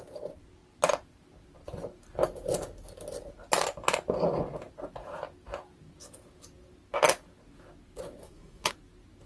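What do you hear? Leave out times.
Thin laser-cut wooden model parts being picked up, slid and set down on a cutting mat: scattered light clicks and taps.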